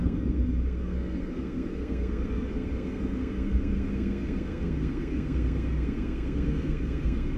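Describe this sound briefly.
Mini Cooper S engine with an aftermarket Works exhaust, heard from inside the cabin, pulling hard at steady high revs.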